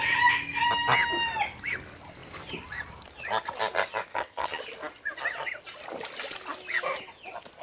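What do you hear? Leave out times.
Embden geese honking and calling among farmyard chickens.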